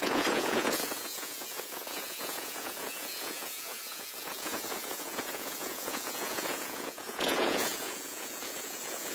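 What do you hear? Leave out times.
A power tool on a socket extension rattles rapidly in long runs as it turns bolts on a rusty tractor hydraulic cover.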